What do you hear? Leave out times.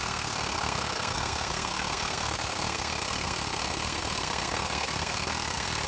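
Electric impact wrench hammering steadily on the 1-1/4 inch output-shaft flange nut of a Tremec TR3650 transmission.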